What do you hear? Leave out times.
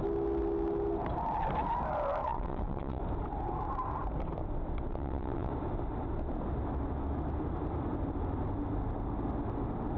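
Steady road and engine noise inside a moving car, picked up by a dashcam.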